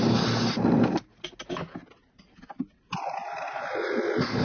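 Drill press boring into plywood with a Forstner bit: steady motor and cutting noise for about a second, then a break of near silence, then drilling again for about two seconds.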